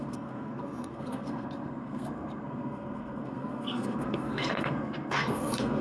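Three-strand rope being handled during an eye splice: strands rubbing and scraping as they are tucked and pulled through, with several short rustles in the second half.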